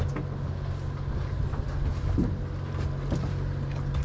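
Party boat's diesel engine running with a steady low hum, with a few light knocks and clicks over it.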